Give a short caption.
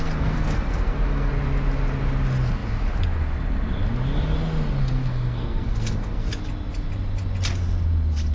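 Renault Clio 1.6 8V four-cylinder engine heard from inside the cabin, driven through gear changes.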